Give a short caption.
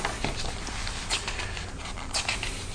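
Paper rustling as a decal sheet and instruction booklet pages are handled and turned: a string of short, crisp rustles over a low, steady hum.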